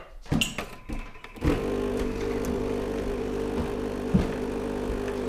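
Special.T capsule tea machine brewing: a few clicks of handling, then about one and a half seconds in its pump starts a steady hum that runs for about four seconds and cuts off suddenly.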